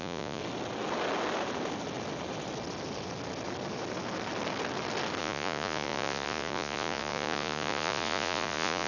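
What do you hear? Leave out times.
Steady in-flight helicopter noise, the engine and rotor din mixed with wind buffeting the microphone.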